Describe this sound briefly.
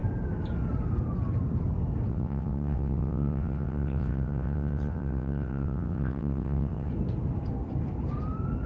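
A distant emergency-vehicle siren in a slow wail.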